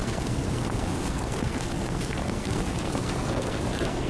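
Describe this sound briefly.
A steady, loud rushing noise, heaviest in the bass, with scattered small crackles throughout.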